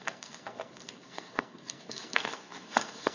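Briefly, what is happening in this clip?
Scissors snipping through a plastic mailing envelope: irregular sharp snips of the blades with crinkling of the packaging.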